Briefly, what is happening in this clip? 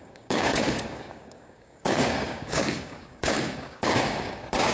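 Consumer aerial fireworks bursting in quick succession.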